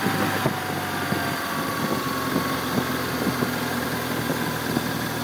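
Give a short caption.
1996 BMW R1100RT's boxer twin engine running under way, with wind and road noise.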